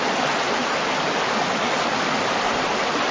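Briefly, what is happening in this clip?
Shallow mountain creek running over rocks: a steady, even rush of water that does not change.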